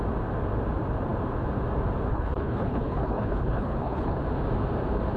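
Steady road noise inside a car's cabin while driving on a highway: an even rush of tyres, wind and engine with no changes.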